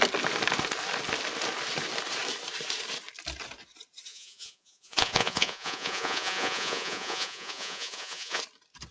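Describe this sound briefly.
Reformed gym chalk squeezed and crumbled by bare hands into powder, giving a dense, crisp crunching. It comes in long stretches broken by several short pauses.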